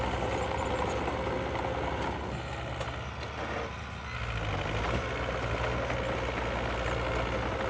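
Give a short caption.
Diesel engine of an earthmoving machine running steadily.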